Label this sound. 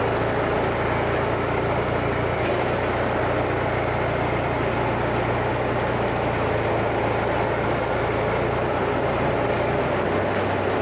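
calf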